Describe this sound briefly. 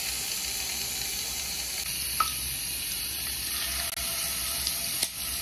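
Marinated chicken pieces frying in hot oil in a non-stick wok: a steady sizzle, with a few sharp ticks here and there.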